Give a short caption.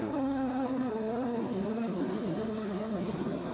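Motorcycle engine running while riding through a series of bends, its note dipping and rising several times with engine speed.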